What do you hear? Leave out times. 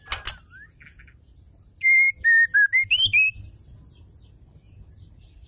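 Female white-rumped shama singing bursts of clear, looping whistled notes with high twittering above them.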